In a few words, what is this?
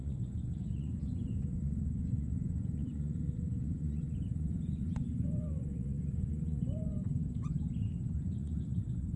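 animal calls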